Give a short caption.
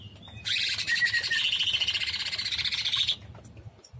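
Blue-winged leafbird (cucak cungkok) singing vigorously.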